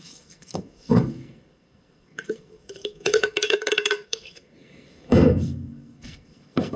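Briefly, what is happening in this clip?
Plastic measuring spoons scooping powdered dye and tapping against a plastic tub, with a wooden stick scraping a heaped spoon level. It is a run of small clicks, scrapes and knocks, with a few louder knocks.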